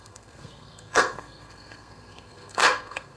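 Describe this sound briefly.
Plastic clip of a bicycle rear light snapping as the light is unclipped from under the saddle.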